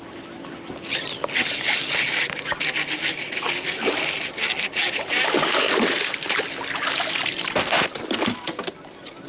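A hooked bass splashing and thrashing at the water's surface as it is fought in close to the boat, in a run of irregular splashes that are loudest about eight seconds in.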